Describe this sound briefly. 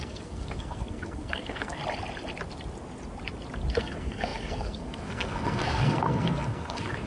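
Kayak being paddled: water splashing and dripping from the paddle blades and lapping against the hull, swelling and fading unevenly with the strokes.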